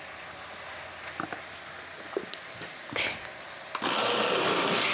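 A few light clicks and knocks as the blender jar is handled. Then, about four seconds in, an electric countertop blender starts up and runs steadily, grinding tomatoes with onion, garlic, chipotle chile and oregano into a salsa.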